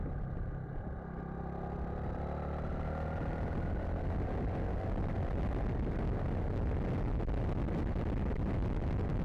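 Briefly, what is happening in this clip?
Sym Wolf 150 motorcycle's single-cylinder engine running on the road.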